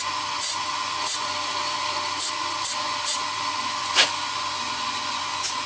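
Metalworking on a broken exhaust stud in an LS V8's aluminum cylinder head: a steady whine with short, irregular hissing bursts, and one sharp click about four seconds in.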